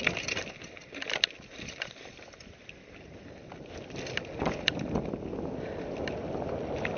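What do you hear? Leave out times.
Fuji Thrill mountain bike descending dirt singletrack: a steady rush of tyres rolling over dirt and air over the microphone.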